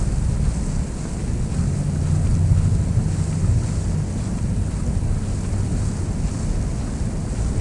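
Snowstorm wind buffeting the microphone: a steady low rumble with a fainter hiss above it. A faint low drone comes in about one and a half seconds in and fades about three and a half seconds in.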